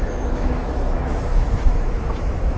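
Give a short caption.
City road traffic: buses and cars passing with a steady rumble.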